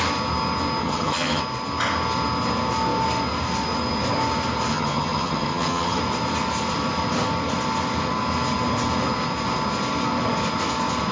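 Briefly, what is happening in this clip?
Drum coffee roaster running with a steady hum from its drum, fan and burner, while Ethiopian coffee beans pop in scattered sharp cracks: first crack under way and building toward a heavy rolling crack.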